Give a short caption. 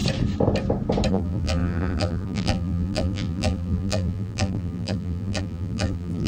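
Cuckoo clock with a 1-day Regula movement, ticking faintly with a steady, even beat.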